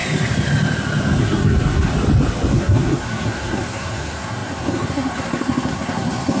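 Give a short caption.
Cummins ISC 8.3-litre inline-six diesel running on a test stand.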